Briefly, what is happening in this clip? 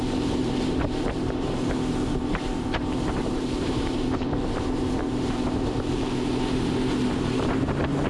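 Highfield Sport 390 RIB's jet-drive engine running under way.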